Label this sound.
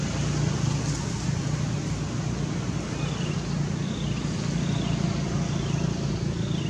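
road traffic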